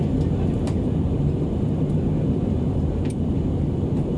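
Airbus A319 cabin noise in flight: a steady low roar of engines and airflow heard from a window seat. Two faint ticks sound about a second in and again past three seconds.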